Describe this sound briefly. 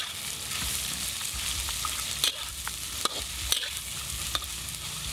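Stir-frying in a metal wok: hot oil sizzling steadily while a metal spatula scrapes and clicks against the pan.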